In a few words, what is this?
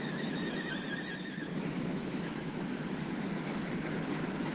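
ocean waves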